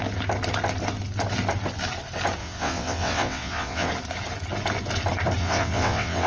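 A silicone spatula stirring and scraping thick cashew-and-tomato masala paste as it fries in a kadhai, with many short irregular scrapes and clicks. A steady low hum runs underneath.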